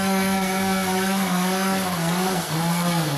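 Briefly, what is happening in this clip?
Sawmill log saw cutting through timber, a dense rapid rasping.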